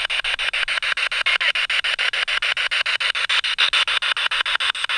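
Handheld spirit box radio sweeping rapidly through the stations: a loud hiss of static chopped evenly into short pieces, about ten a second.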